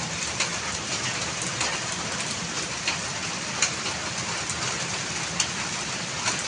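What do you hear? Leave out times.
Steady hiss of light rain falling, with scattered faint ticks.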